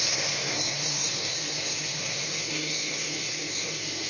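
Angle grinder with a hoof-trimming disc running at steady speed after spinning up at the start, its disc grinding down a cow's claw to flatten it so a block can be glued on.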